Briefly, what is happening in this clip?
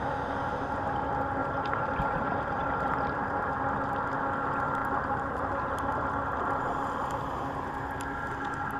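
Boat engine droning steadily, heard underwater, with several fixed tones in its hum.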